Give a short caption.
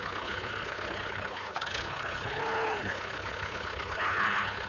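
A tractor engine chugging steadily.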